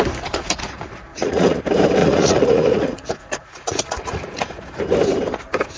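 Bernina 770 sewing machine stitching a seam in faux leather in short, quiet runs: one run of about a second and a half, then a shorter one near the end, with small handling clicks in between.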